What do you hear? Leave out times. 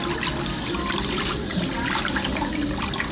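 Water churning and trickling in a pedicure spa's foot bath, with scattered small clicks and splashes.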